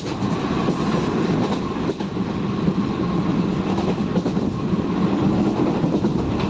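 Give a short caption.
Circar Express passenger coach running at full speed: a steady rumble and rush of wheels on rails with the clack of rail joints.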